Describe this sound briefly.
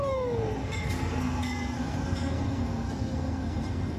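Train pulling into a station.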